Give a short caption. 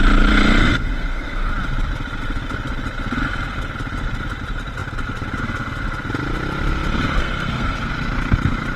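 KTM enduro motorcycle's engine heard from on board while riding a dirt trail, its revs rising and falling with the throttle.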